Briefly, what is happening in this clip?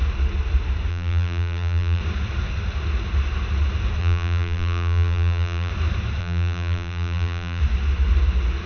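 Wind rushing over the microphone of a wing-mounted camera on a hang glider in flight: a loud low rumble that swells and eases without a break.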